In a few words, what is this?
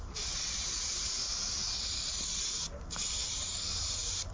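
spray can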